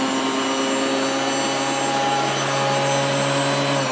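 JIB PT200A jointer-planer running free with no wood fed, its motor and cutter block giving a steady multi-pitched whine. About four seconds in it is switched off and the pitch starts to fall as it spins down.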